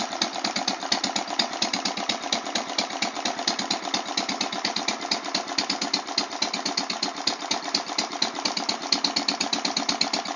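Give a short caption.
Scale-model Centaur horizontal stationary engine with spark ignition, running steadily: an even, fast beat of sharp firing and valve clicks.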